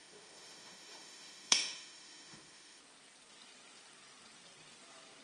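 Sharp clicks over a faint steady hiss: one right at the start, a louder one about one and a half seconds in, and a faint one shortly after.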